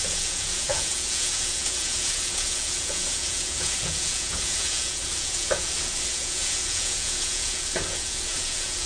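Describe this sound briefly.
Sliced onions sizzling steadily in a frying pan, stirred with a wooden spatula that gives scattered light knocks and scrapes against the pan.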